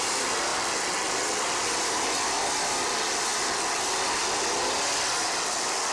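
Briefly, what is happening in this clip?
Engines of several demolition derby trucks revving hard, the pitch rising and falling again and again in a loud, continuous din.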